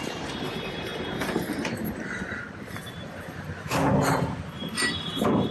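A steady hiss, then about five knocks and thumps in quick succession in the second half.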